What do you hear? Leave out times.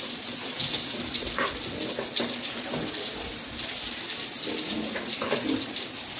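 Tofu frying in oil in an aluminium wok, a steady high sizzle, with a few sharp clinks of a ladle against the pot and bowl as greens go into boiling water.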